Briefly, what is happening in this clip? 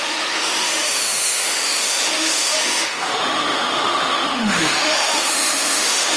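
Miter saw running and crosscutting rough cherry boards, its motor whining steadily.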